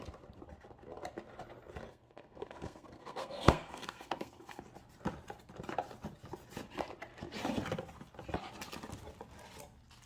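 Small cardboard booster box being opened by hand: flaps and tabs rubbing, scraping and tearing, with the crinkle of the foil packs and the plastic-wrapped die inside. One sharper knock about three and a half seconds in.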